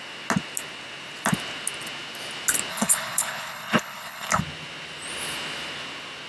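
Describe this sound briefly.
Computer keyboard typing and mouse clicks.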